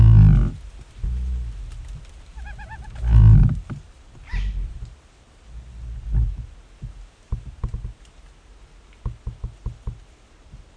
Royal National Park, NSW, Australia - Two trees rubbing against each other on the coast
Recorded at the edge of the littoral rainforest, not far from Burning Palms beach.
Recorded with an AT BP4025 and two JrF contact microphones (c-series) into a Tascam DR-680.